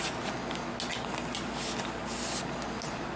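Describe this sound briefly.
Trading cards and plastic card sleeves handled in the hands.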